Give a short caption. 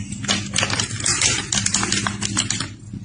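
Crisp paper banknotes being handled: irregular rustling, crinkling and flicking as a bundle of bills is thumbed through.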